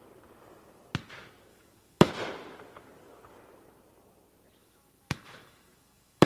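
A 16-shot consumer fireworks cake (Magnus Fireworks "Stoned to the Bone") firing: four sharp bangs in two pairs, a lighter bang followed about a second later by a louder one. Each pair is a shot lifting from its tube and then breaking in the air. The louder bursts trail off over a couple of seconds.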